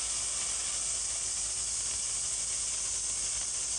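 A tako-odori ('dancing octopus') toy firework burning, spraying sparks from its base with a steady, even hiss.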